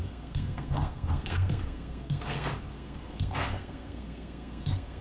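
Computer mouse and keyboard clicks, about ten of them at irregular intervals, faint.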